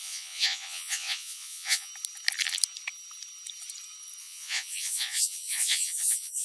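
Scattered small clicks and crackles of people eating at a table: chopsticks and tableware tapping, with mouth sounds. Sparse at first, then much busier from about four and a half seconds in.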